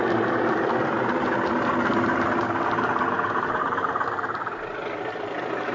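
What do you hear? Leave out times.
DCC sound decoders in model Class 37 and Class 20 diesel locomotives playing English Electric diesel engine sound through small onboard speakers as the locomotives run.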